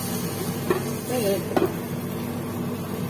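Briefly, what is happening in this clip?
Fish sizzling as it fries on a dosa griddle, while a metal spatula scrapes and clicks against the pan, lifting the pieces out.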